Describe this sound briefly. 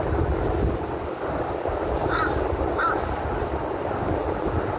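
Crows cawing from a tree.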